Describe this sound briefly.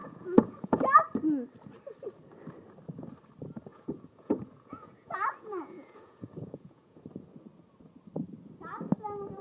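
Children's voices in short scattered bursts, with a few sharp knocks.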